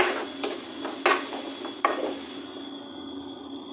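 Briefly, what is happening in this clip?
Chopped tomatoes and onions sizzling in a hot aluminium pot as a wooden spatula stirs them, clacking against the pot's sides and bottom.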